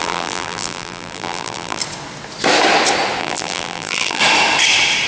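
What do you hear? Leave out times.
Tennis ball struck by racquets and bouncing on a hard court during a backhand rally: four sharp hits with smaller knocks between, each ringing out in the echo of a large covered hall.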